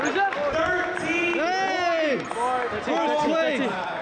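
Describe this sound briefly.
Several men shouting and whooping without clear words, cheering over crowd noise.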